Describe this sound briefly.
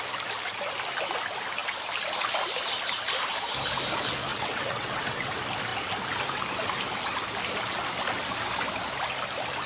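Steady running water, a trickling garden stream.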